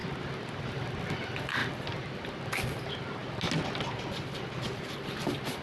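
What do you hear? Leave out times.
Wax apple (rose apple) flesh being broken apart by hand: about five faint, crisp snaps and clicks, spread out.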